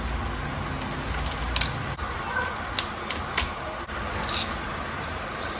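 Fillet knife slicing a fish fillet off along the backbone and ribs: a series of short scrapes and sharp clicks as the blade passes over bone, the loudest about two and a half seconds in.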